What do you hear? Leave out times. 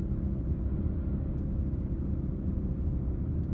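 Ford Focus RS's turbocharged 2.3-litre four-cylinder at a steady cruise, heard from inside the cabin: a continuous low engine drone mixed with tyre and road rumble.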